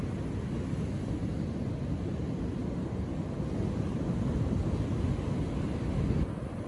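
Ocean surf breaking and washing on a sandy beach, a steady low rumbling rush, with wind buffeting the microphone. It eases a little about six and a half seconds in.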